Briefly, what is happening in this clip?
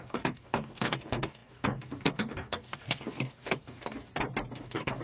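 Hailstones pelting a car's windshield and roof, heard from inside the cabin.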